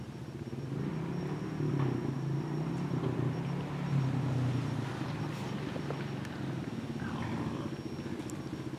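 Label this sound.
hog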